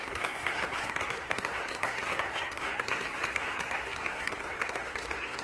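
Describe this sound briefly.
Audience applauding, breaking out all at once and holding steady as dense, even clapping.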